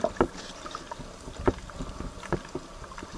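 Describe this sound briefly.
Shallow water sloshing and gurgling around an underwater camera, in uneven surges with scattered sharp clicks.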